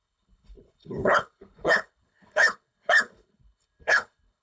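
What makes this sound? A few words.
dog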